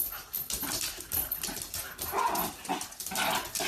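A cockapoo puppy and a French bulldog–pug cross puppy play-fighting on a laminate floor. Their paws scuffle and their claws click on the floor, and the dogs make short vocal noises about two and a half and three and a half seconds in.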